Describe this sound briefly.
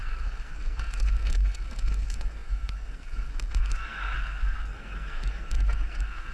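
Mountain bike descending a dirt forest trail at speed, heard from a helmet-mounted camera. Heavy wind rumble on the microphone and a steady buzz of riding noise are broken by frequent sharp rattles and knocks as the bike hits bumps.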